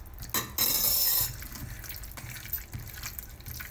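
A hand squishing and mixing boiled vegetables in thick curd inside a stainless steel bowl, making wet squelching and small clicks against the metal. Just under half a second in there is a sharp knock, followed by a short, loud rush of noise.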